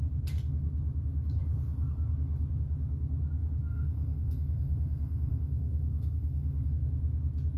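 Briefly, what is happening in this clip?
Steady low hum of room noise, with scattered small clicks and taps as a small screwdriver and an X-ray exposure hand switch are handled.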